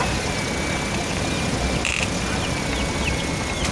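Small electric gear motors of a toy RC excavator whining steadily at a high pitch as the boom and bucket move, with a click just after the start and a short burst of noise about one and a half seconds in.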